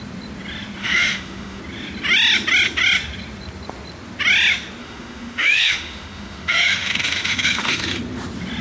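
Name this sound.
woodpecker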